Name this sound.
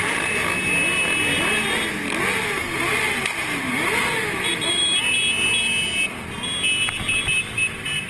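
motorcycle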